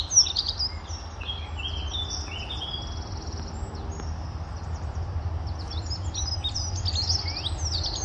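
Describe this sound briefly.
Woodland songbirds singing and calling, a dense mix of short high chirps and trills from several birds, over a steady low rumble.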